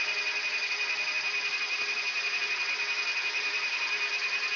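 Yak-42D cockpit voice recorder background: a steady high-pitched whine over hiss, with a fainter low steady hum and a fast, even flutter in level.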